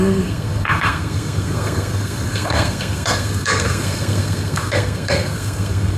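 A ladle knocking and scraping against the side of a cooking pot as a thick tomato sauce is stirred: about nine sharp, irregular clacks over a low steady hum.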